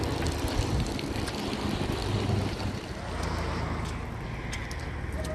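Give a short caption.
Wind rumbling and buffeting on the microphone, with light footsteps on a paved road.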